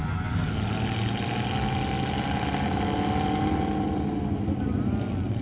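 Car engines driving past on a road: one engine note rises and falls as it goes by, and a louder engine passes close near the end.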